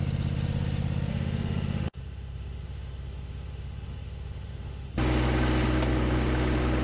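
Steady diesel engine running close by, most likely the John Deere 1025R compact tractor's three-cylinder diesel. About two seconds in it drops abruptly to a quieter, more distant engine hum. It comes back loud and steady about three seconds later.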